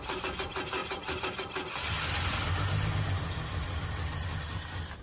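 Holden 202 red-motor straight-six cranking on the starter with the choke on, about five turns a second, then catching about two seconds in and running. This is its first start after sitting eight years.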